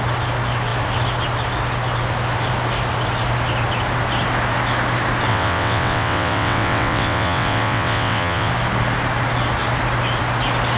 Kinmen County, Taiwan - Beef Wood
Birds singing, Wind, In the woods, Beef Wood
Zoom H2n MS+XY
福建省, Mainland - Taiwan Border, 3 November